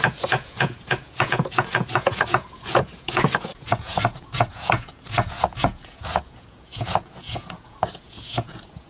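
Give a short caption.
Kitchen knives slicing shallots on thick wooden chopping blocks.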